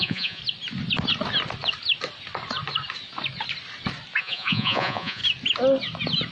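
A flock of chickens, Bangkok game-fowl among them, clucking and calling while feeding, with many short high chirps and a lower call about five and a half seconds in.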